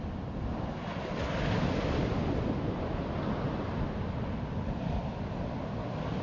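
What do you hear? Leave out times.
Ocean surf breaking and washing up the beach, a steady rushing that swells a few times as waves come in, with wind buffeting the microphone.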